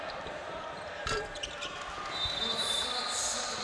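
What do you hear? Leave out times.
Basketball arena sound during live play: a ball dribbling on a hardwood court, sneaker squeaks, and shouting voices over a low crowd murmur.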